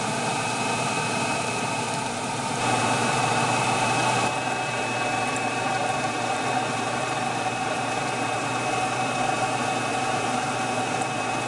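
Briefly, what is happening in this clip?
Small shop dust collector's blower running steadily, a high whine over a low hum, sucking sawdust off the floor through 4-inch flexible hoses.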